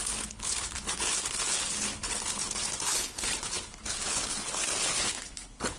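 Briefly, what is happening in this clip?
Clear plastic polybag crinkling and rustling as hands open it and pull out the folded jersey inside, with irregular crackles throughout.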